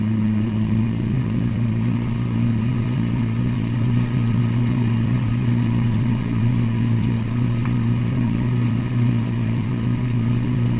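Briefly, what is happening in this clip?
Jet ski engine running steadily at low, slow-cruising speed, a constant low drone heard from the handlebars.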